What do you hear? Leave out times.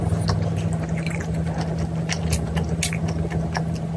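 Close-miked eating: a person chewing.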